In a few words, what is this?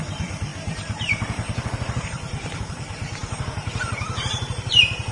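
motorcycle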